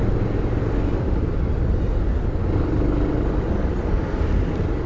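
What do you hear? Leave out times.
Wind rushing over the camera microphone and the engine of a motorcycle being ridden through traffic, a loud, steady low-pitched noise.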